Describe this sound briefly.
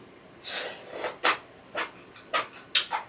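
Wet eating sounds of soupy rabokki, ramen noodles and rice cakes in broth: slurping, chewing and lip smacks in a string of short bursts.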